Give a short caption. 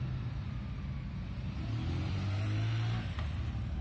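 Motorcycle taxi engine running in city traffic over road and wind noise.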